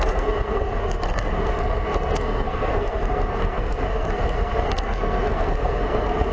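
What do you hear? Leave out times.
Steady rush of wind and tyre noise on a road bike's handlebar-mounted camera while riding along a paved road, with faint scattered clicks and rattles from road bumps.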